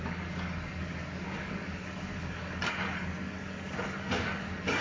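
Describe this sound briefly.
Hitachi Zaxis 200-5G excavator's diesel engine running steadily under load.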